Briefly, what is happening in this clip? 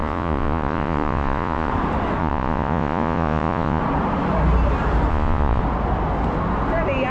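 Busy city street at night: steady traffic noise from the road alongside, with the voices of passing pedestrians.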